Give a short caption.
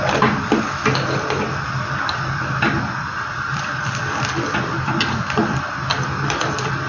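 A spoon stirring cocoa, sugar and cream in a glass bowl over a double boiler, with light ticks of the spoon against the glass.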